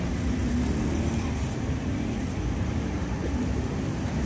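Steady low rumble of roadside traffic, with no separate events standing out.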